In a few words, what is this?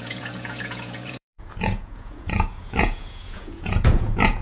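ducks and pigs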